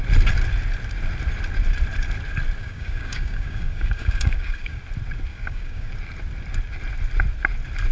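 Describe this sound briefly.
Mountain bike descending a rough, rocky dirt track: wind rumbling on the microphone, with tyre noise and the bike rattling and knocking over the bumps.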